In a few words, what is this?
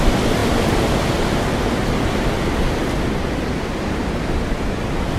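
wind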